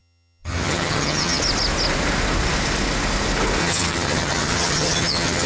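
Steady outdoor rumble and hiss that starts abruptly, with a small bird chirping a quick run of about six short high notes about half a second in and one more note near the end.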